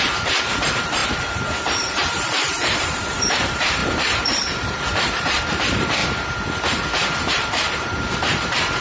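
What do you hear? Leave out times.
Open-top steel freight wagons of a long goods train rolling past close by: a continuous clatter of wheels knocking over the rail joints, with a thin steady high ringing tone held throughout.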